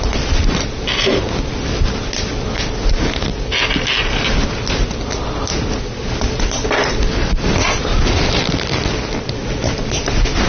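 Hard plastic LEGO Technic parts clicking and clattering in the hands as pins are pushed into a liftarm, with irregular sharp clicks and short rustles of handling.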